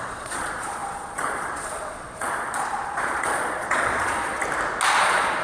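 Table tennis rally: the ball clicking off bats and the table about twice a second, each hit echoing in a large hall.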